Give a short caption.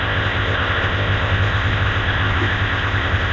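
Land Rover engine running as the vehicle drives a rough, rutted off-road track, heard from inside the cab.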